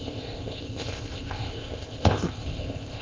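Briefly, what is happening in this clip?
Low, steady rumble of a gas burner under a frying pan of heating vegetable oil, with a few light knocks.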